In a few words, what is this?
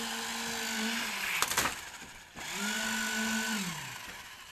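power tool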